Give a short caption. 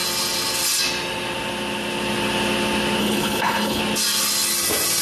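Table saw running steadily, ripping the bark-covered edge off a rough board in several long cuts, the cutting noise swelling as the blade bites into the wood and easing in short gaps where the blade spins free.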